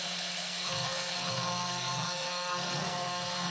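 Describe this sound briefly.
Small CNC engraving mill's high-speed spindle running as a fine cutter mills a design into a brass tag blank.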